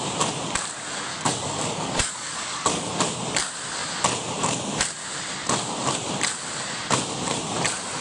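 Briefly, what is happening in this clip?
Tinikling poles tapped on a wooden gym floor and clapped together in a steady repeating rhythm of sharp knocks, several sets of poles going at once, with dancers' feet landing between them.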